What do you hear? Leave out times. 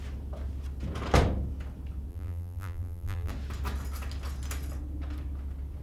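Keys jangling and a door lock and handle being worked: small metallic clicks and rattles.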